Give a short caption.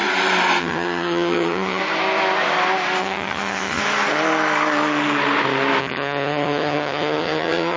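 Several small racing hatchbacks' engines revving hard as they pass through a corner, their pitch rising and falling with gear changes.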